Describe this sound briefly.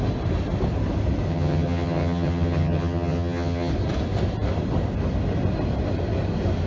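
Freight train cars rolling past close by: a steady, loud rumble of steel wheels on rail, with clickety-clack as the trucks cross the rail joints. The train is a mixed consist of coil steel cars, covered hoppers and tank cars.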